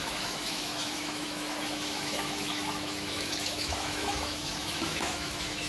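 Aquarium filter and aeration running: a steady splashing and bubbling of water with a steady low hum beneath it. One sharp knock comes about four and a half seconds in.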